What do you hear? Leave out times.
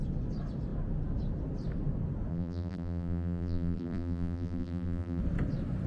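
Birds chirping in short, high, falling notes, scattered irregularly, over a steady low rumble.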